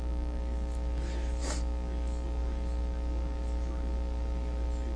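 Steady electrical mains hum with a stack of even overtones on the recording, with a faint brief noise about one and a half seconds in.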